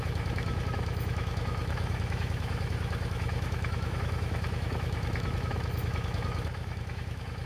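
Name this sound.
engine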